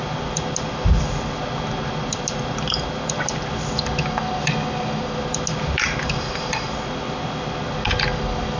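Computer keyboard keys and mouse buttons clicking: a dozen or so short sharp clicks at irregular intervals, with one dull thump about a second in. A faint steady hum runs underneath.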